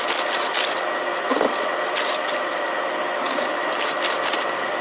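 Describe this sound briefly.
A kitchen knife cutting through a pan of fudge brownies, the crisp crackly top giving short crackles and clicks, with parchment paper rustling.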